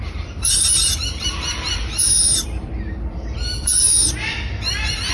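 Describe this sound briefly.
Rainbow lorikeets, a young one among them, chirping.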